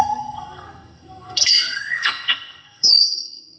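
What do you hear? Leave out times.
African grey parrot giving a string of short whistles and calls with gaps between them, several sliding up in pitch.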